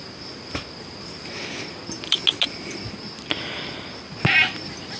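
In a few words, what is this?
insects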